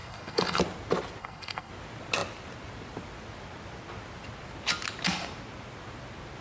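A few small handling clicks and taps, then about four and a half seconds in, three quick sharp clicks of a disposable flint lighter's wheel being struck before it lights.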